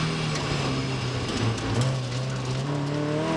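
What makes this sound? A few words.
car engine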